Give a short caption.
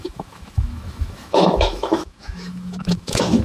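A cat's paws and claws batting at a toy and scrabbling over a plush-covered cat-tree platform: irregular rustles, scrapes and soft taps.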